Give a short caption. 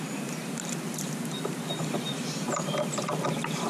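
Small sharp clicks and taps of a hook and lure being worked out of a just-caught smallmouth bass's mouth in a kayak, in a few quick clusters, over a steady low hum.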